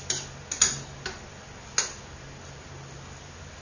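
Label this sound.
spoon and pot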